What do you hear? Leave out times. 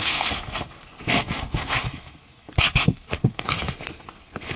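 Pedal boat being pedalled.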